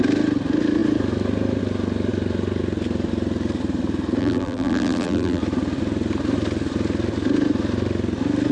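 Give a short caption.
KTM 500 XCF-W dirt bike's single-cylinder four-stroke engine running on a trail ride, revs rising and falling with the throttle. A few sharp clicks and rattles from the trail are mixed in.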